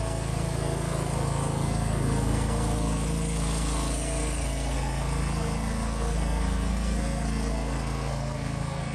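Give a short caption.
A small motor running steadily and loudly, its pitch wavering slightly up and down.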